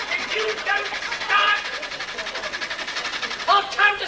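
A man's voice in short exclamations, over a fast, even rattle that stops just before the end.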